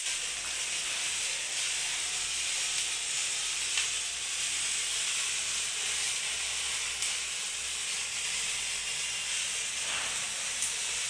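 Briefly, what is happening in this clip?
Hand-held sparkler burning with a steady fizzing hiss, broken by a few brief louder pops.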